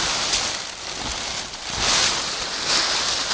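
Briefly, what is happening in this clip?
Tent fabric of a FireHiking LEVA tipi tent rustling in repeated swishes as it is pulled up and bundled over the snow.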